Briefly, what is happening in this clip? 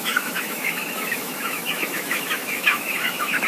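A large flock of thirteen-day-old broiler chicks peeping continuously, many high short chirps overlapping into a steady chatter.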